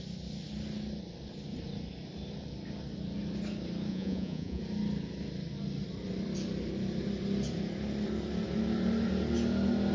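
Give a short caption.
A motor vehicle's engine running and growing steadily louder, as if drawing nearer.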